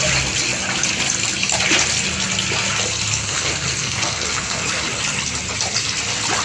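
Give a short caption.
Water sloshing and splashing in a large aluminium basin as a toddler sweeps his hand through it, a steady wash with small splashes now and then.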